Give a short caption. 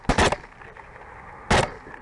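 Rapid rifle fire.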